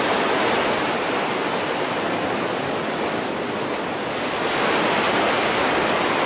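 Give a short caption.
Ocean surf: a steady wash of breaking waves and whitewater, swelling louder as waves crash.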